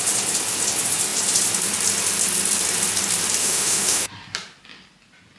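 Shower running, a steady spray of water that stops abruptly about four seconds in.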